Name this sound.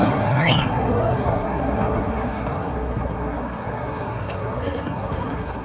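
birds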